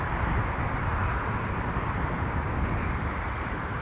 Contención Island Day 36 inner south - Walking to the sounds of Contención Island Day 36 Tuesday February 9th
The Drive Moor Crescent High Street Dukes Moor
Open grass
alternating sun
and wind driven snow squalls
the far hill disappears in the blizzard
Walkers throw a ball
for their enthusiastic dog
England, United Kingdom, 9 February 2021